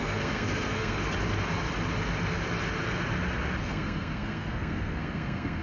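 Steady hiss and low rumble of outdoor ambience in falling snow, with no distinct events. It drops slightly in level about three and a half seconds in.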